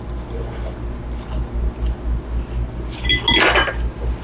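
A metal fork clinking against a ceramic dinner plate, with faint small taps, then two quick, louder clinks that ring briefly about three seconds in.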